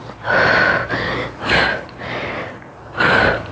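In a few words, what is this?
breathing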